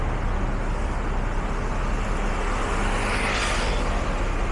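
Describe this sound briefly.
City road traffic.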